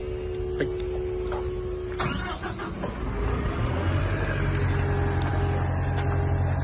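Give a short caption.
Cat 320 hydraulic excavator's diesel engine running.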